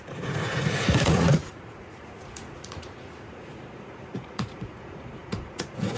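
A snap-off utility knife and hands on a large cardboard shipping box: a rustling scrape about half a second in, a few scattered light clicks, then a growing scrape near the end as the blade starts slitting the packing tape.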